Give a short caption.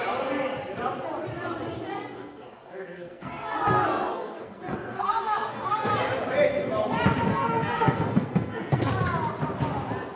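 Basketball game sounds in an echoing gym: a ball bouncing on the hardwood court, sneakers squeaking and players and spectators calling out.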